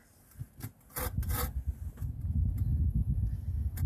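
Rough rubbing and scraping of a precast concrete step being nudged across its bed into level, with a few short scrapes about a second in and a low, uneven grinding after that.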